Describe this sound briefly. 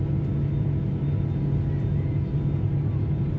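Steady drone inside the passenger cabin of an Airbus A320-214 at an over-wing seat: the noise of its CFM56-5B turbofan engines and the air system, low and even, with a few faint steady tones above it.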